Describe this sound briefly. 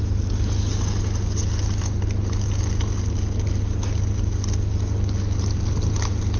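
Aquarium pump humming steadily, with a faint hiss of moving water and scattered small clicks.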